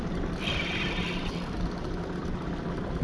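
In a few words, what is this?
fishing reel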